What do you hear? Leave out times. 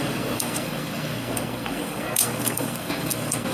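Scattered small clicks and taps of a thin screwdriver tip against the hard plastic roller bar of an Epson L120 printer as the paper-feed rollers are pried out, over a low steady hum.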